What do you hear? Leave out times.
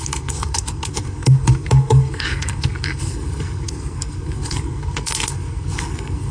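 Trading cards and plastic sleeves being handled: scattered small clicks and rustles of plastic as cards are slipped into a penny sleeve and a rigid toploader.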